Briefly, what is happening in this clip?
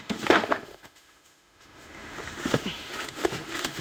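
Wooden planks being shifted and laid across a drain opening.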